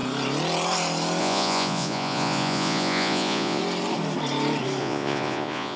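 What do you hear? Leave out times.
Renault 5 rally hatchback's engine revving up and falling back over and over as it is driven flat out between slalom cones.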